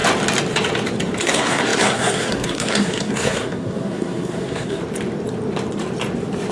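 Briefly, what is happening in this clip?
Plastic packaging crinkling and crackling as an enteral feeding bag set is pulled from its clear plastic wrapper and unfolded.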